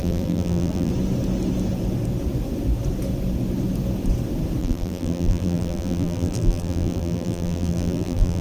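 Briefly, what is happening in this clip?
Cabin noise of a jet airliner taxiing after landing: a steady low rumble of the engines at idle and the rolling aircraft, with a constant low hum and a few light clicks.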